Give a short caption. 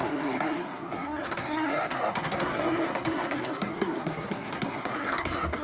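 A drift car's engine revs hard, its pitch wavering up and down with the throttle, while the tyres squeal and smoke as the car slides through a corner.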